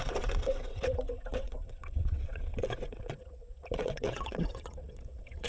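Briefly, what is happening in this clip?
Water gurgling and sloshing heard from a camera dipped underwater, over a steady low rumble.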